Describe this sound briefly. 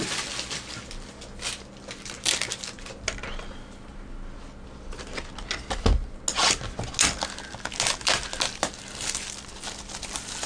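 Trading card pack wrappers being torn open and crumpled, in irregular crinkling bursts with scattered sharp clicks.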